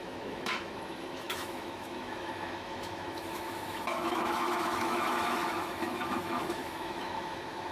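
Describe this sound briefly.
Original 1990-era train toilet flushing.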